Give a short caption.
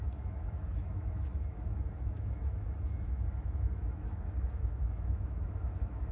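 Steady low rumble with a faint even hum over it, from a search-and-rescue helicopter hovering off a ship's bow.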